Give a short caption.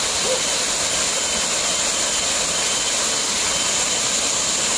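Small waterfall pouring into a rock pool: a steady, even rushing of falling water.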